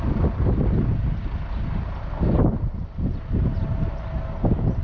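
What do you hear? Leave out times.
Wind buffeting the camera's microphone.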